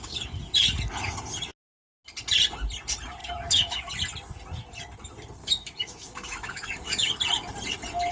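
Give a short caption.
A flock of budgerigars chattering with many quick chirps and squawks.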